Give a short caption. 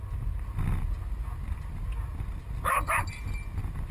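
Steady low rumble of a van driving, heard inside its cab.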